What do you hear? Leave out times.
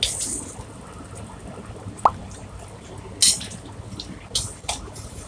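Wooden chopsticks lifting stir-fried baby bok choy out of a metal wok into a bowl. A few short scrapes and wet squishes of the leaves are heard.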